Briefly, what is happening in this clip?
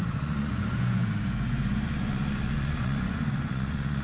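Motorcycle engine running under way, its pitch rising and falling as the revs change.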